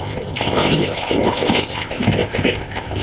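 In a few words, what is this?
water splash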